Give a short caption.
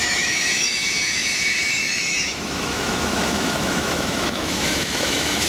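ICE 3 electric high-speed train rolling in along the platform as it brakes.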